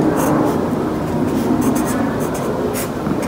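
Crayola felt-tip marker writing on lined spiral-notebook paper: a run of short, faint strokes.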